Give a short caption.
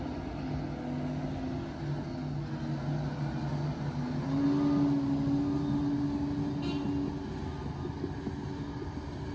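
Liebherr 746 crawler dozer's diesel engine working under load.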